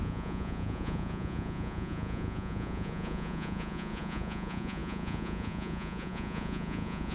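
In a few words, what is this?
rice transplanter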